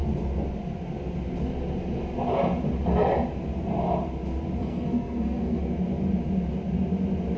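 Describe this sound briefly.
Passenger coach of an electric Intercity train running along the track, heard from inside the door vestibule: a steady low rumble of wheels on rail.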